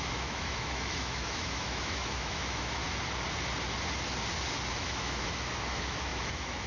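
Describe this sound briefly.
Tokaido Shinkansen train passing through the station at speed without stopping.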